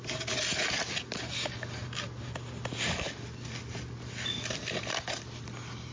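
Hands handling thin wires and a small plastic quick-disconnect connector for a speaker: a few short clicks and rustles over a steady low hum.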